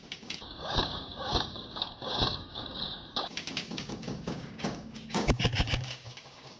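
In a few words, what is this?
airsoft gun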